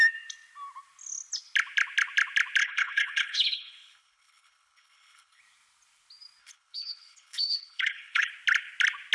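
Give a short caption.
Thrush nightingale singing two loud phrases. Each opens with a few thin high whistles and sharp notes.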